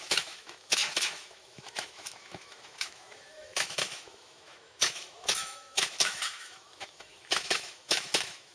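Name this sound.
airsoft pistol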